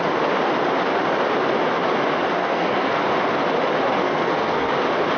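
Heavy rain pouring and floodwater rushing along a street: a steady, even rush of water with no breaks.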